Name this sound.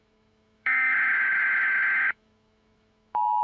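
emergency alert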